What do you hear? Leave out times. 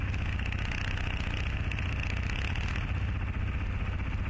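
Kawasaki and Yamaha ATV engines running steadily, a loud, even, low-pitched rumble.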